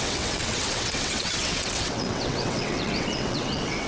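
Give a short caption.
Small birds chirping over an even hiss of sizzling and crackling from lamb testicles searing on a hot stone slab above a wood fire.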